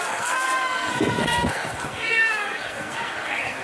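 Distant shouting from players and sideline spectators across an open playing field, including one long held call in the first second or two. A few brief low thumps come about one and a half seconds in.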